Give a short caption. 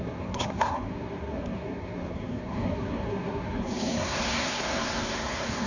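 Kitchen cooking sounds.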